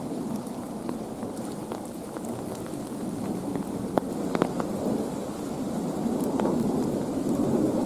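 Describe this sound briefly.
Steady rain.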